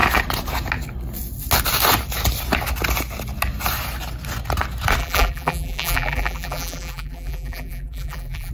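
Cardboard and clear plastic packaging being pulled apart and torn open by hand, in irregular crackles and rips. The sounds are busier in the first half and thin out to occasional small crinkles near the end.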